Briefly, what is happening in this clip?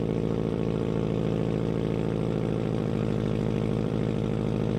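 Subaru STI's turbocharged 2.5-litre flat-four through a Tomei Expreme Ti titanium cat-back exhaust.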